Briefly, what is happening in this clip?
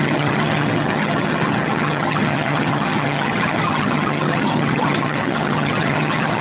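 A steady, even rushing noise like running water, with a few faint ticks scattered through it.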